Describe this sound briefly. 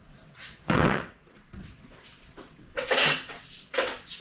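A Bosch car starter motor being turned over by hand and set down on a metal plate: several metallic knocks and clatters.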